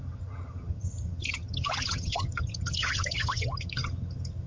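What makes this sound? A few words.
pouring water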